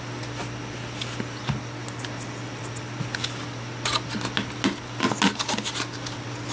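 Plastic clicks and taps as two DDR3 memory modules are handled and pressed into a clear plastic blister tray: a few light clicks, then a quick run of louder clicks about three and a half to five and a half seconds in.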